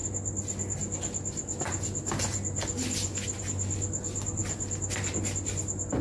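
A cricket chirping steadily in a high, rapidly pulsed trill, about ten pulses a second. Scattered clicks and knocks come over it, with one loud thump near the end.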